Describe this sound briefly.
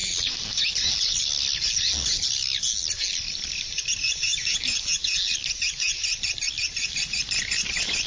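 Swallows twittering in a dense, rapid chatter of high calls.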